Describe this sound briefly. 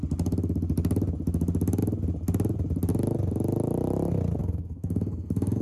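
Yamaha XTZ 125's single-cylinder four-stroke engine revved with repeated throttle blips while standing still, each rising in pitch and falling back.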